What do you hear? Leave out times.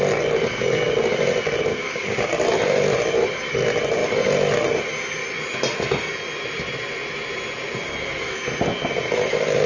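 Kenwood electric hand mixer running, its beaters working beaten egg into thick choux pastry dough in a stainless steel bowl.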